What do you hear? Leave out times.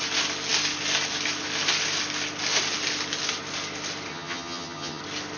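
Microwave oven running with a steady hum while water boils inside a microwave boiling cooker.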